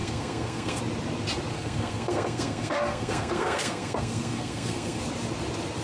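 Steady low hum of workshop background, with a few short scrapes and clicks between about two and three and a half seconds in.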